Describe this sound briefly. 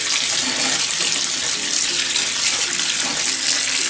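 Cold water running from a kitchen tap in a steady stream onto cooked elbow macaroni in a plastic colander, splashing through into a stainless steel sink.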